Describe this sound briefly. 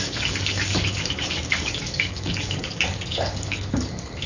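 A large pot of beans at a rolling boil, with a steady bubbling hiss, being stirred with a wooden spoon that gives a few light knocks.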